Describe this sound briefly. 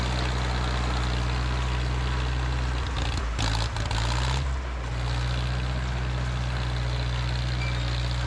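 A John Deere 1010 crawler dozer's carbureted gasoline engine running under load as the machine works dirt.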